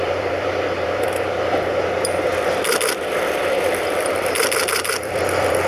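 DD51 diesel-hydraulic locomotive hauling a freight train, its engines running with a steady low drone as it approaches. Two brief bursts of sharp clicking and rattling come about two and a half and four and a half seconds in.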